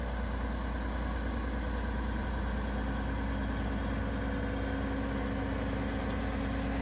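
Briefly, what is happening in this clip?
Freight train passing behind a D146 diesel locomotive.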